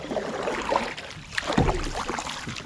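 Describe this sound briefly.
Kayak paddle strokes.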